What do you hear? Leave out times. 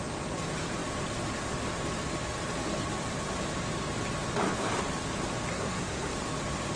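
Steady hum and hiss of factory machinery and ventilation.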